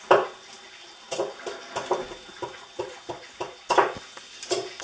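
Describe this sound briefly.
Wire whisk beating milk and pudding mix in a mixing bowl, its wires clicking and knocking against the bowl's sides in a quick, uneven rhythm.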